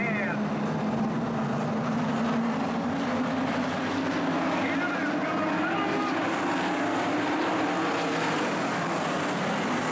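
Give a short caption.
A field of late model stock car V8 engines running together as the cars circle the oval.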